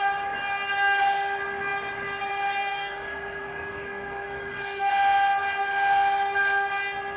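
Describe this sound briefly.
CNC router spindle whining at a steady high pitch while its spinning bit carves grooves into a wooden panel.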